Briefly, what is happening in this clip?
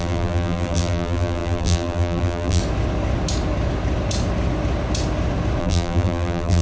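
GE B23-7 diesel locomotive's V12 engine running steadily.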